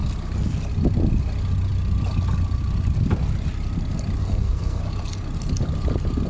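Small boat's outboard motor running steadily under way, a low drone with a faint steady whine above it, and some wind buffeting on the microphone.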